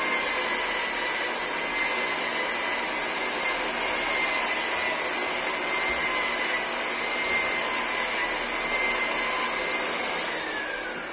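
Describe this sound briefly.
Electric rotary car polisher with a foam pad running, a brush held against the spinning pad to clean it. Its whine rises as it spins up, holds steady.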